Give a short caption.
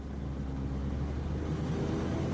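2009 Smart Fortwo Passion's small 70-horsepower three-cylinder engine pulling under hard acceleration up a hill, heard from inside the cabin over road rumble. The engine note rises in pitch and grows steadily louder.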